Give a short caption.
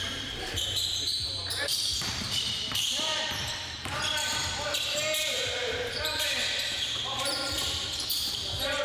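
Basketball game in a gym: the ball bouncing on the hardwood floor, with repeated short knocks and indistinct players' voices calling out, echoing in the hall over a steady low hum.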